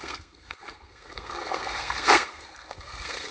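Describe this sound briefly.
Pond water splashing and dripping as clumps of water hyacinth, roots and mud are hauled out by hand.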